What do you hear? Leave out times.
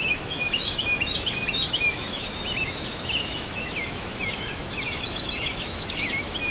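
Songbirds chirping and singing in many short, repeated phrases, over a steady thin high-pitched tone.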